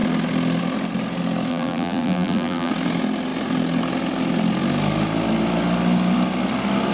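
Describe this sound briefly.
A 1965 Evinrude Ducktwin 3 HP two-cylinder two-stroke outboard motor running steadily with its lower unit in a test barrel of water.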